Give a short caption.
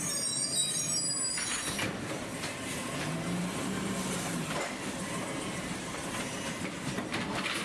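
Automated side-loader garbage truck's AutoReach arm grabbing, lifting and dumping a trash cart and setting it back down, with the diesel engine revving to drive the hydraulics and a hydraulic whine rising and falling.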